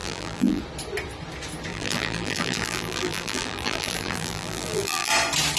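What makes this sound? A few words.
coin pusher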